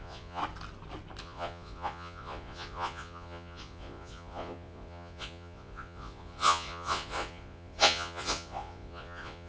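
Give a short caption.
A person chewing and crunching food close to the microphone: irregular crisp crunches and mouth clicks.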